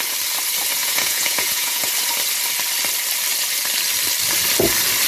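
Chopped leek, carrot and celery sizzling in hot oil in a stainless-steel pot, stirred with a wooden spatula that clicks and scrapes among the vegetables, with a couple of dull knocks near the end.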